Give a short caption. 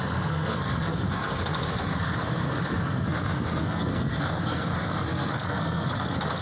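Massey Ferguson 9500 tractor running under load, driving a small square baler as it picks up and compresses straw into bales, a steady mechanical noise.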